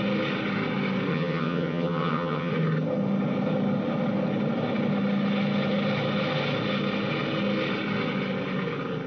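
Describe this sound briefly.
Multi-engine propeller aircraft running loudly and steadily.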